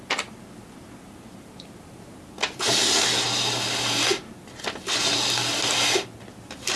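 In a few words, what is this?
label dispenser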